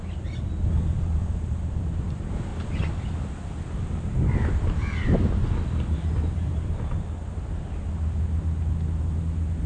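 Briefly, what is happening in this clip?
Wind noise on a handheld camera's microphone, a steady low buffeting.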